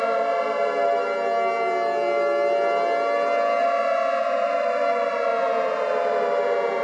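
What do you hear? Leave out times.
Air-raid style civil-defense siren wailing.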